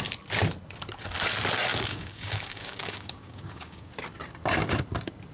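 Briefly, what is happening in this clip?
Cardboard box and foil-wrapped trading-card packs being handled as the packs are pulled out of the box and stacked.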